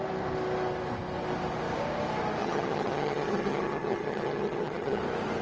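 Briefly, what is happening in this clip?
750cc superstock racing motorcycles at full race pace, several engine notes overlapping and gliding up and down in pitch as the bikes accelerate, brake and sweep past.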